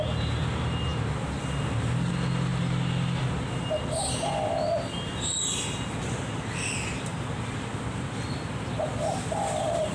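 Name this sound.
dove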